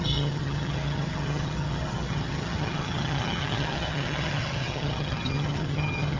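A large vehicle's engine running at idle with a steady low rumble. Near the end a vehicle's reversing beeper starts, sounding short high beeps a little under twice a second.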